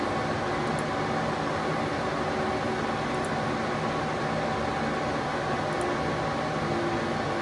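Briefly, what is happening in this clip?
Steady whir of rack server cooling fans: an even hiss with several faint steady hum tones running through it.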